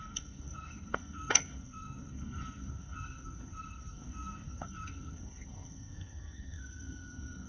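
Steady high-pitched insect drone of crickets, with birds chirping short repeated notes. A sharp click from the semi-auto shotgun being handled comes about one and a half seconds in, and a faint tone glides slowly downward over the last few seconds.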